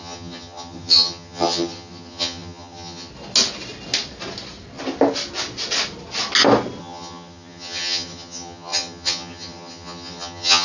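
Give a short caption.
Irregular clicks, knocks and clatters of hands taking apart a flat-panel TV: cable connectors being pulled from the main circuit board and the board and plastic parts handled against the panel's metal back and the wooden bench.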